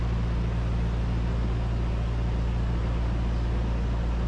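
Steady drone of a light single-engine propeller airplane's engine and propeller in flight, heard inside the cabin, with a constant rush of air noise over it.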